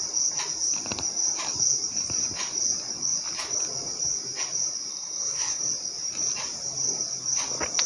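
Metal spatula scraping and knocking against an aluminium pressure cooker as mutton pieces are stirred, in scattered short clicks, the loudest near the end. Under it runs a steady, high, faintly pulsing hiss.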